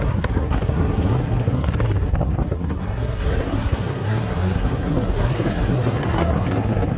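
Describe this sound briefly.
Kawasaki Versys 650's parallel-twin engine running steadily as the motorcycle rides along, mixed with heavy wind buffeting on the microphone.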